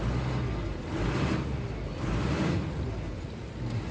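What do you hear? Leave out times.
Small river boat's engine running steadily.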